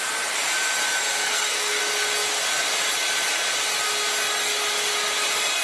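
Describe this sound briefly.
Bosch router running at full speed, its bit cutting into wood with a steady high whine over a hiss.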